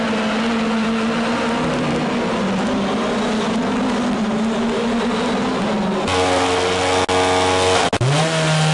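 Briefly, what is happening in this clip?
Formula Renault single-seater engines. First comes the even drone of race cars running.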